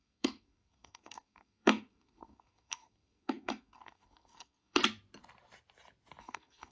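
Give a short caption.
Hands squishing and pressing slime mixed with soft clay pieces in a glass bowl, making a run of sticky clicks and squelches with denser stretches of squishing.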